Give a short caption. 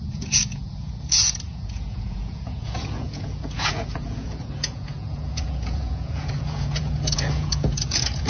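Hand tools working the 10 mm mounting bolt of an oil catch can bracket: scattered metallic clicks and knocks.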